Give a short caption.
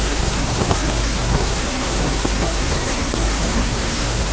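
Steady hiss and low hum of an old film soundtrack with no narration, broken by about half a dozen faint, scattered clicks.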